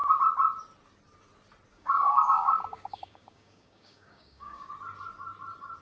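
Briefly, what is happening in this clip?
Zebra dove (perkutut) cooing: repeated phrases of quick, pulsed staccato notes, some ending in a falling note, with short pauses between them.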